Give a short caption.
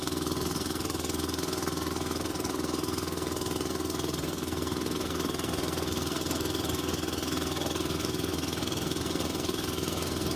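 The engine of an outrigger motorboat running steadily under way, at one even pitch without revving.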